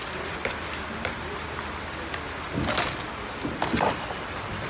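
Sharp clicks and knocks of a hand tool against a plastic plant pot and basin, with a brief scrape about three seconds in. The loudest knock comes about four seconds in, as the tool meets the plastic basin.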